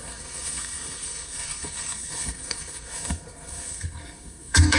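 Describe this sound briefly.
Espresso gear being handled on a countertop.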